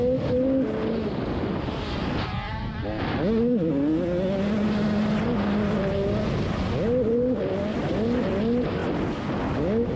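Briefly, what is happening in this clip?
85cc two-stroke motocross bike's engine revving hard. The pitch climbs and falls back over and over as the rider shifts and rolls off the throttle, with a few brief lulls where the throttle is shut.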